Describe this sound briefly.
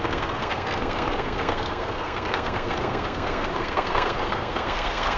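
Storm noise of heavy rain and strong wind, a steady rushing hiss.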